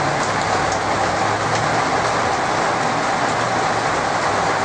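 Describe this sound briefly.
Heavy rain falling steadily.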